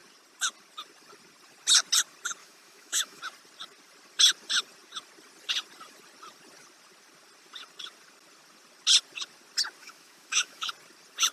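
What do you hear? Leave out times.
White stork chicks calling from the nest: short, high cheeps repeated at an irregular pace, sometimes in quick pairs or small runs.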